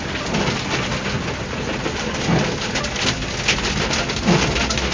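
Heavy rain hitting a car's roof and windscreen, heard from inside the car as a dense patter of sharp drop impacts. A windscreen wiper sweep recurs about every two seconds.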